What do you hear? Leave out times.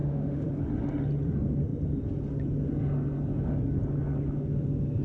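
A steady low engine drone, holding one even pitch throughout, like a motorboat running nearby.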